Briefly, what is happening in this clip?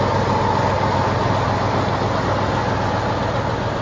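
1970 Ford F-250 pickup's engine idling steadily, an even low hum with some hiss over it.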